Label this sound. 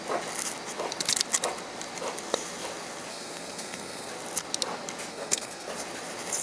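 soldering iron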